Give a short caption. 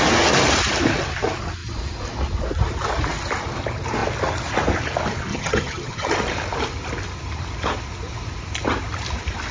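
Dogs splashing in the shallow water of a swimming pool.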